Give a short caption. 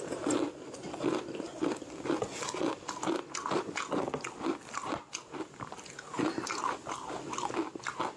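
Close-miked crunching and chewing of small round yellow balls of food: many sharp, irregular crunches from bites, one after another.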